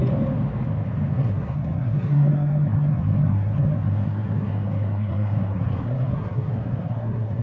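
Motor vehicle on the road: a steady low engine hum with road noise, cutting in suddenly at the start.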